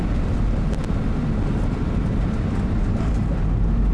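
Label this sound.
car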